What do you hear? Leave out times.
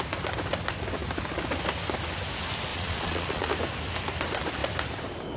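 Sea water splashing around common eiders as a drake mounts a female at the surface: a steady wash with many small, sharp splashes and patters, like rain on water.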